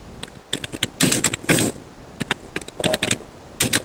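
Computer keyboard being typed on: faint key clicks in short, uneven runs, a little louder around a second in and near the end.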